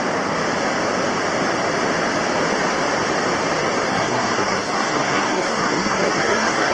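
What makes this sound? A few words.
river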